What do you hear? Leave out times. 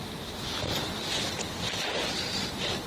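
Footsteps on grass.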